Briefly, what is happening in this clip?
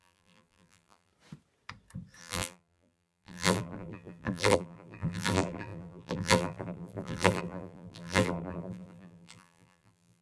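A chisel struck to split thin pieces off a birch block: four bursts of three to five sharp knocks.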